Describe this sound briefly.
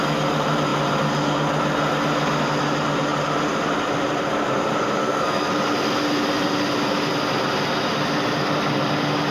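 Automatic flour-mill (atta plant) machinery running: a loud, steady mechanical drone with a constant hum from the plant's motors and grain-handling equipment.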